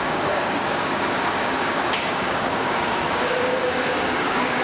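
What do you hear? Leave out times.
Large 2.5 × 1.3 m flatbed UV printer running a print: a steady mechanical noise as the print-head carriage with its UV curing lamps travels across the bed.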